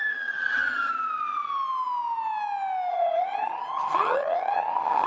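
Fire truck siren wailing, its pitch sliding slowly down for about three seconds, then switching to quicker rising sweeps, with a low engine hum beneath.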